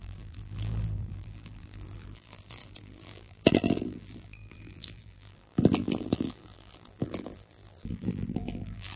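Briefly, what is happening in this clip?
Tomatoes being picked by hand: tomato plants rustling as the fruit is pulled off, with irregular knocks and clinks as tomatoes drop into a metal bowl.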